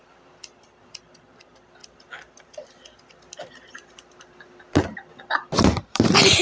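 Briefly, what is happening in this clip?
Scissors snipping close to a microphone, a light irregular clicking.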